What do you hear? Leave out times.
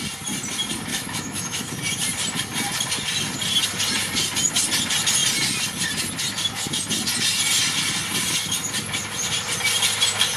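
Crawler bulldozer working: diesel engine running under load, with its steel tracks squealing and clattering.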